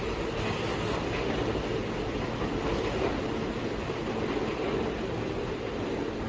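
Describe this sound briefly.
R160 subway train pulling out of the station: a series of short electric tones stepping up in pitch as it starts to accelerate.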